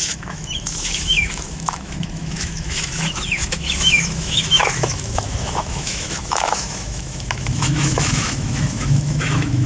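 Dry, gritty bajri (sand-and-gravel) dust crunching and crumbling as hands press into a loose mound, with chickens clucking in short falling calls through the first half. A low hum grows louder near the end.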